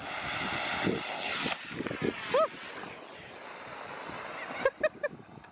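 Homemade sugar rocket motor in a PVC casing burning with a loud hiss that eases to a quieter, steady hiss and cuts off about five seconds in. The rocket has failed to lift off and burns lying on the ground.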